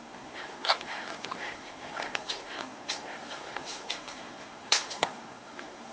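A baby sucking and mouthing the padded front of a baby carrier: irregular small wet clicks and smacks, with a louder cluster of them about five seconds in.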